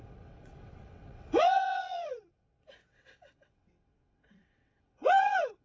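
Car cabin rumble that cuts off abruptly, then two loud, high-pitched vocal shrieks: the first about one and a half seconds in, rising and held for under a second, the second shorter and near the end.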